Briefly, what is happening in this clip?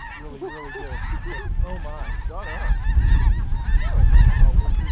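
A flock of snow geese calling overhead, many short high calls overlapping.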